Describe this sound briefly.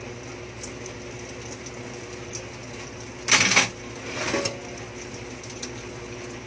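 Dishes clinking and clattering now and then in a stainless steel sink as they are washed by hand, five or six short clatters spread through, over a steady low hum.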